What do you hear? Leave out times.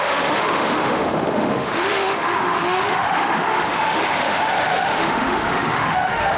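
Pontiac GTO V8 drift car heard from inside the cabin during a tandem drift: the engine revs up and down at high rpm while the tyres skid and squeal continuously.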